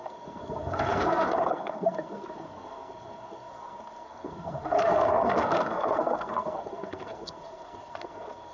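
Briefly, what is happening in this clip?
Underwater recording.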